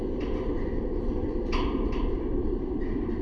Wyspa Sobieszewska, Gdańsk, Poland - Wind harp
Harfa wiatrowa. Mikrofony kontaktowe umieszczone na ogrodzeniu wydmy od strony plaży.
Wind harp. Contact mics mounted on the fance.
Warsztaty Ucho w Wodzie, Wyspa Skarbów GAK
15 May 2015, 10:30